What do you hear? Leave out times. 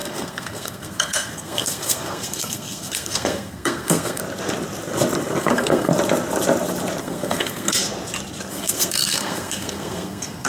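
Hand socket ratchet clicking in repeated bursts as it undoes the bolts of a carburettor air-cleaner backplate, with light metal clinks from the tool and parts between bursts.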